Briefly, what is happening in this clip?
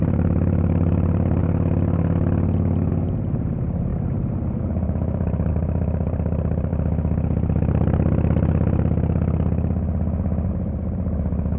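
Harley-Davidson Fat Boy S's Screamin' Eagle Twin Cam 110 V-twin running through a Kesstech valved exhaust while the bike is ridden.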